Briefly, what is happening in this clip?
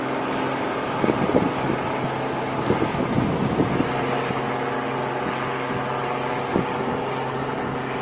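Boat engine running steadily with a low, even hum, and wind noise on the microphone.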